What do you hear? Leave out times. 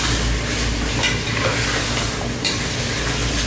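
Mutton frying and sizzling in a pressure cooker while a wooden spoon stirs and scrapes it.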